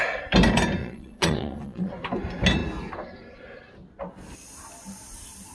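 Irregular knocks and scrapes of handling on the old tractor's engine, then a steady high hiss for about two seconds near the end.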